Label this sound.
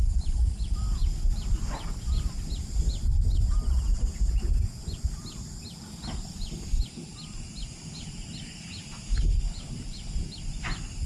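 rooster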